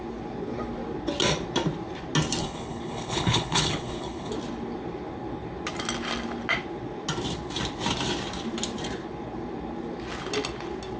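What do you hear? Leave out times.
A ceramic dinner plate and a serving spoon clinking and scraping as roasted potatoes are dished onto the plate.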